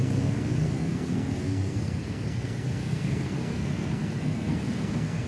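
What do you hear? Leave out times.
Motorcycles and cars driving across a railway level crossing as the barrier lifts: a steady mixed engine rumble of road traffic, with the crossing siren already silent.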